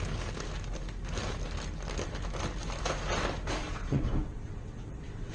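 Plastic bag of salad greens crinkling as it is handled and carried, then a couple of light knocks near the end as the fridge door is opened.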